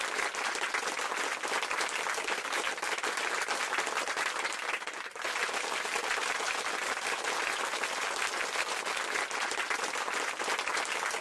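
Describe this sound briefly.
Crowd applauding: dense, steady clapping.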